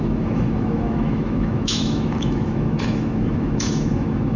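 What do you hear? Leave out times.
Close-up eating sounds of fried chicken wings being chewed and pulled apart by hand: scattered wet smacks and sharp clicks.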